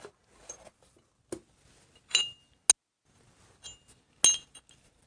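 Metal parts of a cam bearing installation tool clinking as they are picked up and handled: a handful of sharp, separate clinks, two of them ringing briefly.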